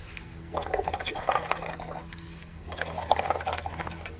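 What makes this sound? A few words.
bubbling water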